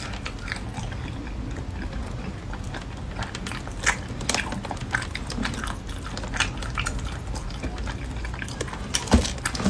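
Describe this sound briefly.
Close-miked eating: wet chewing and lip smacking, with saucy food torn apart by hand. Many short, sharp clicks and smacks run through it over a faint steady low hum.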